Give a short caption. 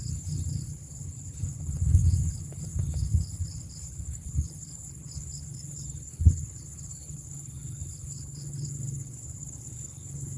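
Insects chirping outdoors.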